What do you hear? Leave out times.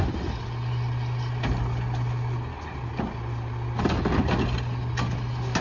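Autocar WXLL garbage truck with a McNeilus Pacific front-loader body and Curotto Can arm at work.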